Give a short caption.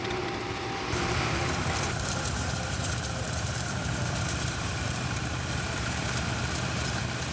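Vintage tractor engine running steadily under load while working a field.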